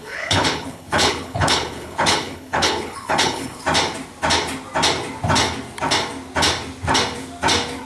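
Regular rhythmic scraping strokes, about two a second, each starting sharply and fading quickly, like a tool worked back and forth by hand.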